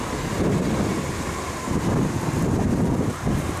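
Wind buffeting the camera microphone, an uneven low rush that swells and dips, over city street noise.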